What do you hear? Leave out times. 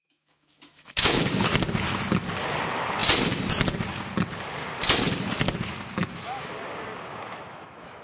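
Oerlikon 20 mm cannon firing.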